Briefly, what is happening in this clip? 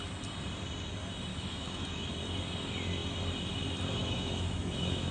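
Outdoor background: a steady low rumble that grows a little louder.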